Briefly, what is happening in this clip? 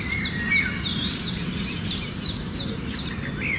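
Small birds chirping and twittering, with quick runs of short, high, downward-sweeping notes, over a faint steady low hum.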